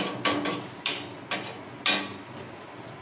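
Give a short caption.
Metal kitchen utensils clinking and knocking against a pan and steel containers.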